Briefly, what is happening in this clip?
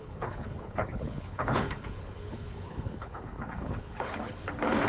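Volvo EWR150E wheeled excavator's diesel engine running under load, its note wavering up and down as the hydraulics work the bucket, with several scrapes and clunks of the steel bucket digging into dirt and stones.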